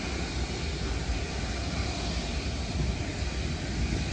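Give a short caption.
Antonov An-124-100's four Progress D-18T turbofan engines running at taxi power as the freighter taxis and turns.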